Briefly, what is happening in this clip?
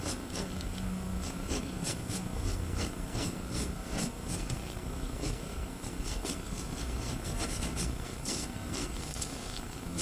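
Pencil scratching on paper in many short, quick sketching strokes. A faint steady high-pitched whine runs underneath.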